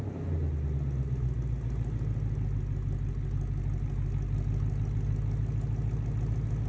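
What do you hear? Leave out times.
Ford Mustang GT's Coyote 5.0 V8 idling through an MBRP aftermarket exhaust.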